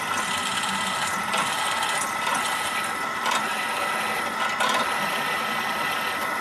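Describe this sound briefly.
Drill press running with a steady whine while the bit cuts into a metal plate, with crackling and ticking from the cutting and the chips.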